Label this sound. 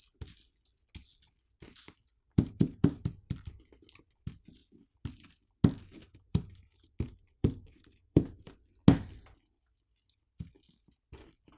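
sand on glass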